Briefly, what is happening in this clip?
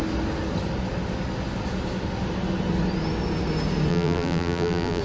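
2013 Gillig BRT transit bus with a Cummins ISL9 diesel engine under way, heard from inside the cabin: a steady low engine and road rumble with faint whining tones that rise and fall in pitch.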